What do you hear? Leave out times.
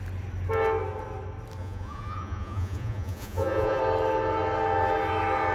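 Norfolk Southern diesel locomotive's air horn sounding from up the line.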